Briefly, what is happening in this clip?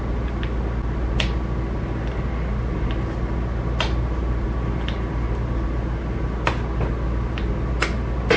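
About seven light, sharp clicks and taps of small extruder parts being handled and prodded with a tool while a bearing is pushed out of its plastic housing.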